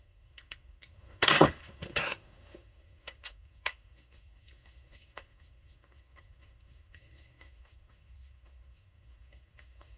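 A screwdriver and small metal parts clinking on a workbench: a brief clatter about one and a half seconds in, then scattered light clicks and ticks as the screwdriver works at the ratchet's gearbox housing.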